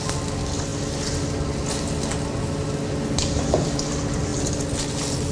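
Limpets in their shells hitting a hot frying pan of sautéed onion and garlic: steady sizzling and crackling, with a few sharp clicks of shells against the pan a little past the middle.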